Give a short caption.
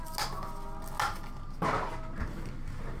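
Hands opening a cardboard hockey card box: cardboard sliding and tearing, packaging rustling, and scattered sharp clicks as plastic card holders are picked up and set down.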